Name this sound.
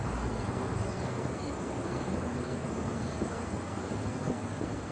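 insect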